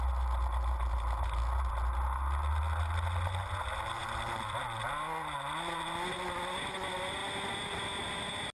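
Honda dirt bike engine heard from a camera mounted on the moving bike, under heavy wind rush, its pitch rising and falling as the rider works the throttle through the middle of the stretch. The sound cuts off abruptly near the end.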